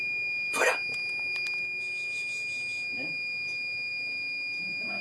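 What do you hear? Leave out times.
Buzzer of a homemade laser-beam barrier with an LDR sensor, sounding one steady high-pitched tone while the beam is blocked.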